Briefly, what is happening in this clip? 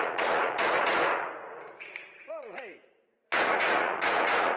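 Semi-automatic pistol fired in fast strings, each shot echoing off concrete walls.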